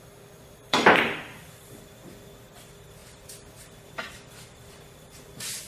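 Pool shot: the cue tip strikes the cue ball with a sharp crack about half a second in, followed by several faint clicks of balls against balls and cushions. A brief scuffing noise comes near the end.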